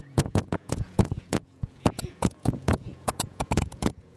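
Handheld camera being jostled and tumbled on a trampoline: a rapid, irregular run of sharp knocks and clatter, several hits a second.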